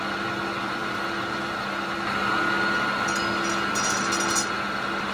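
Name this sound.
lathe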